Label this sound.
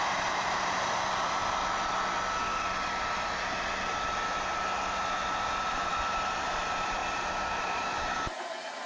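puppy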